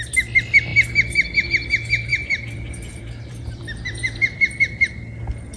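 A bird at its nest calling runs of short, falling whistled notes, about six a second, in two bouts; the calling bird could be an osprey, and the calls are typical of an osprey alarmed at an intruder near its nest.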